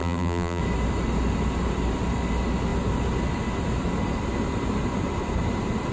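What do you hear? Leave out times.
Light-rail car running slowly over track switches into a station, heard from inside the front cab: a steady rumble and rattle of wheels and running gear with a faint steady whine.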